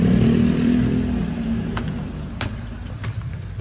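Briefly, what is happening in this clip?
Outdoor street noise: a steady low rumble of traffic with wind on the microphone.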